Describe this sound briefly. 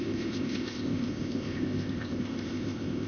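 Raw chicken pieces frying and being stirred with a spatula in a non-stick pan of spice paste.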